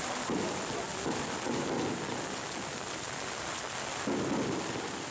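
Heavy rain falling steadily, pattering on umbrellas and plastic raincoats, with a few brief, duller surges.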